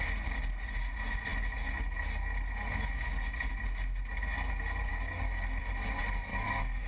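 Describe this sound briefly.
Side-by-side UTV under way on a dirt trail, its engine and drivetrain running steadily with constant road and wind noise heard from a camera mounted on the hood. The noise stays loud and even, with a heavy low rumble throughout.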